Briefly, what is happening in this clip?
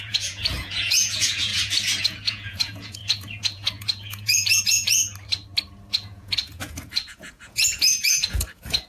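Caged society finches (Bengalese finches) calling with short high chirps, among many sharp clicks.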